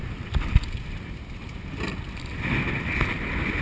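Wind buffeting the microphone on a small open fishing boat in choppy water, a steady low rumble, with two short knocks just under a second in.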